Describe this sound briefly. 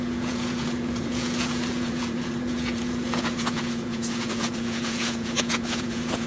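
Steady electric hum from a running stand fan's motor, with rustling of foam wrapping and cardboard and a few sharp knocks as a wooden box is unpacked.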